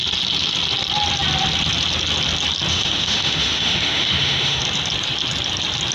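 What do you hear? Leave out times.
Beaten egg poured into a hot pan of cooked tomatoes, sizzling loudly as it hits the pan.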